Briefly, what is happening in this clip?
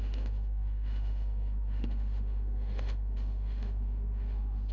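Close-miked chewing of baked clay pot pieces: many small, sharp crunches and gritty grinding over a steady low hum.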